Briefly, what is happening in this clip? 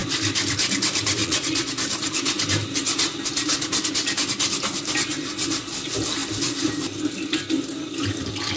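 Toothbrush bristles scrubbing rapidly back and forth over a plastic dishwasher filter and its mesh, scouring off built-up limescale and food residue, with short pauses. Tap water runs over the filter into the sink through much of it.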